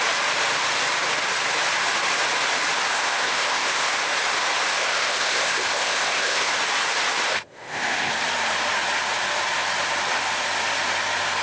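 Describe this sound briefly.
Steady rush of flowing water.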